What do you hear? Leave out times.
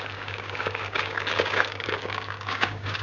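Clear plastic wrapping crinkling and a cardboard box rustling as a plastic-bagged roll of stranded wire is worked out of the box by hand, in irregular small crackles, over a steady low hum.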